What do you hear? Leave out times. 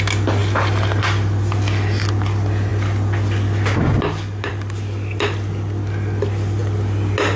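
Spatula clicking and scraping against a glass mixing bowl as thick brownie batter is tipped out into a paper-lined baking tray.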